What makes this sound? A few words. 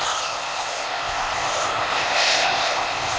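truck engine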